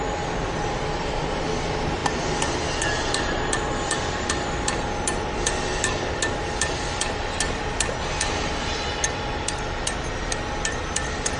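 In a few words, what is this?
hammer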